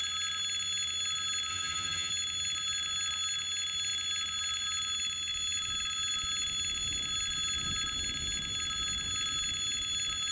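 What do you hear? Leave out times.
Railway level-crossing warning bell ringing continuously at a steady pitch.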